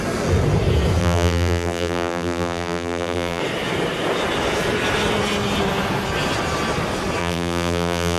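Two-stroke racing kart engines buzzing steadily as karts run around the circuit.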